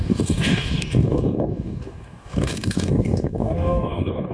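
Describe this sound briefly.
Rough rumbling and rustling from a camera microphone handled close against a child's clothing, running throughout.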